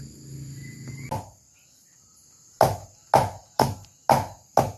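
A pestle pounding a jering bean flat on a wooden board: five sharp knocks, about two a second, in the second half.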